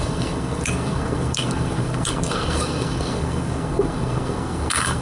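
Close-miked mouth sounds of a man chewing, a few soft clicks, then drinking from a soda can, with two short gulps near the end.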